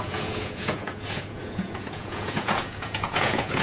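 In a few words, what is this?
coffee maker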